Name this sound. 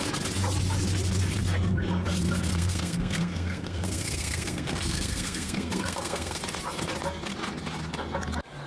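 spray can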